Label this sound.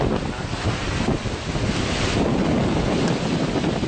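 ocean waves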